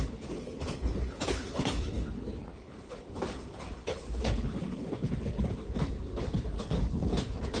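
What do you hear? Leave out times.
Passenger express train running on the track: a steady low rumble with frequent sharp clacks of wheels over rail joints.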